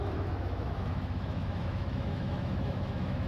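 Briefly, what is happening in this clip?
Tractor engine running steadily under load, heard from inside the cab, driving a Sipma Z224 small square baler through the PTO shaft as the baler picks up hay.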